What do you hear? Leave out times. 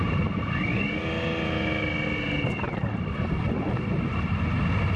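Triumph motorcycle engine running as the bike rolls slowly, with heavy wind rumble on the microphone. A few short rising-and-falling calls sound over it.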